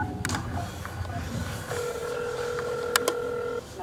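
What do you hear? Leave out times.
A mobile phone being dialled, with short taps and beeps as the number is keyed in.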